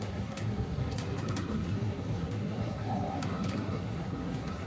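Steady rain, with irregular sharp ticks of drops striking something close by over a low, steady rumble. A few faint short whistles and one brief rising-then-falling call sound through it.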